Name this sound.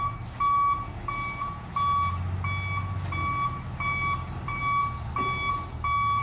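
reversing alarm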